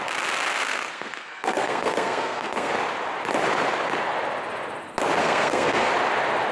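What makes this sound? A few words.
fireworks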